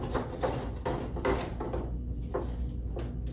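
A spatula scraping and tapping against a metal baking sheet as baked cookies are lifted off it: a string of short scrapes and clicks, several a second at first and sparser later.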